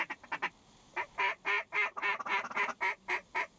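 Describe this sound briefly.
Mallard duck call blown close by, in quick runs of short quacks.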